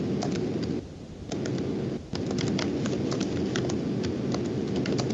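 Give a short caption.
Computer keyboard being typed on.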